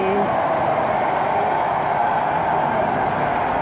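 Steady hubbub of a large crowd talking at once in a big hall, with no single voice standing out; one nearby voice trails off just at the start.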